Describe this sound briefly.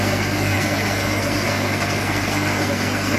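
Steady low hum with an even hiss from aquarium equipment such as filters and pumps running.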